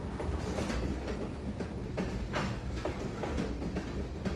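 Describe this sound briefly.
Covered hopper cars of a freight train rolling past at close range: steel wheels clicking steadily over rail joints over a continuous rolling rumble.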